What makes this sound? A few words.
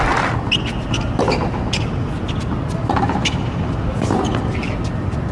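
tennis ball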